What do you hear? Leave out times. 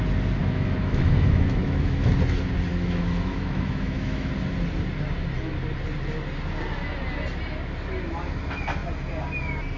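Dennis E40D double-decker bus's diesel engine and drivetrain heard from the upper deck while driving.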